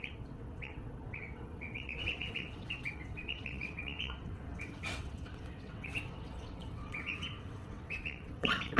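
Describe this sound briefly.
Domestic ducklings peeping: many short, high peeps in quick runs, with a few sharp clicks.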